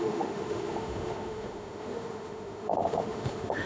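Honey bees humming on an open hive: a quiet, steady hum, with a brief louder sound about three seconds in.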